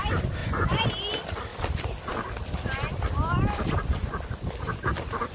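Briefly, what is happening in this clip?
Silver Appleyard ducks quacking and chattering as the flock moves.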